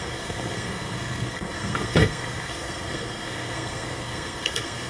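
Metal parts being handled: one sharp click about two seconds in, then two faint ticks near the end, over quiet room tone. The sounds come from the just-removed rotary hook and shaft of a Singer 401A sewing machine knocking lightly as it is handled.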